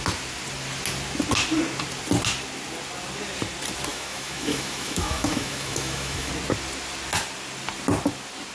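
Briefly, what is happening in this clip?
A ring-bound planner being handled.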